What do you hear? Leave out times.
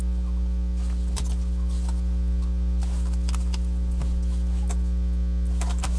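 Steady electrical mains hum.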